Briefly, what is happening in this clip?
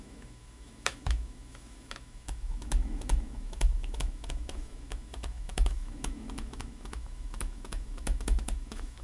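Stylus tapping and scratching on a tablet screen during handwriting: a quick, irregular run of small clicks with soft low bumps.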